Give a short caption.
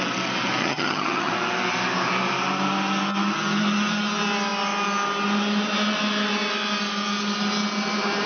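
Several Yamaha cadet-class racing karts with small two-stroke engines running on the track together. Their overlapping engine notes rise and fall in pitch at a steady overall loudness.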